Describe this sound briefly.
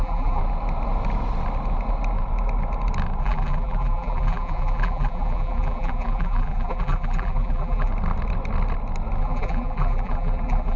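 Wind rushing over the microphone of a camera on a bicycle descending a mountain road: a steady, loud rush with a deep rumble, broken by scattered small clicks.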